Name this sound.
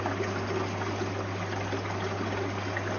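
aquarium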